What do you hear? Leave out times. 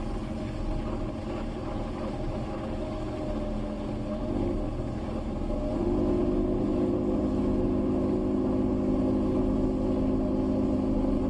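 Evinrude outboard motor running at speed while the boat tows a tube, its engine note steady over the rush of wind and water.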